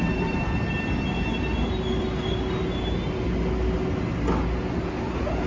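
Passenger train running on the rails: a steady low rumble with high, thin squealing tones that fade out about one and a half seconds in, and a sharp click about four and a half seconds in.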